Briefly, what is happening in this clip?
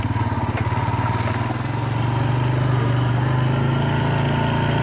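ATV engine running as it is ridden along a dirt trail.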